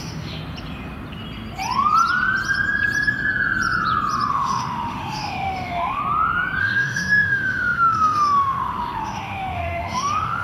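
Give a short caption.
Fire engine responding with its siren on a wail.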